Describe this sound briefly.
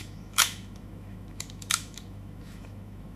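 Sharp, irregular clicks from the Parkside ferrule crimping pliers' mechanism as the tool is worked by hand, about five in all.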